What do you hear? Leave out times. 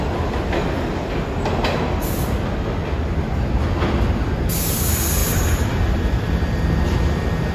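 New York City subway train running through the station.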